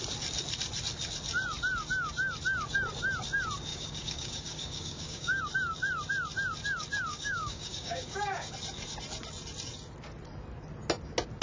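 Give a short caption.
Pigeons at a coop: a rapid fluttering rustle of wings.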